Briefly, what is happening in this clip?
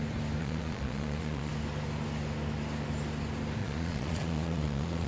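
A steady low hum over an even hiss, holding unchanged throughout.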